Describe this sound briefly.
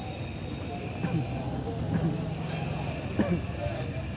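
Outdoor market ambience.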